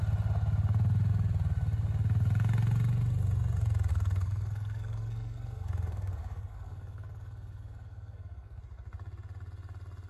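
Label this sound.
ATV engine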